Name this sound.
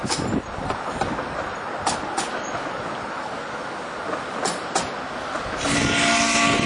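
steam locomotive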